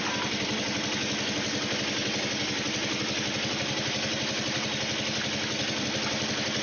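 Small boat engine running steadily at low speed, with a fast, even chug.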